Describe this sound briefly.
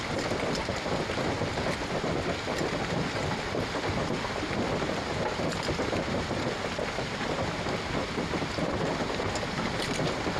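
Steady rain on the car roof, with small metallic clicks as a folding cassette-gas stove, an Iwatani Junior Compact Burner, is unfolded and fitted to its canister.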